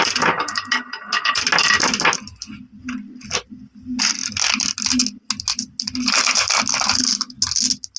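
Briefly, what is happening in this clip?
Glass marbles rolling down a carved wooden track and clicking and clinking against one another, in several runs with short quiet gaps between.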